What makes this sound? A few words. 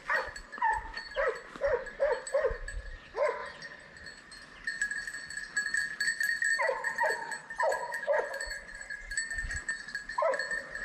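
dog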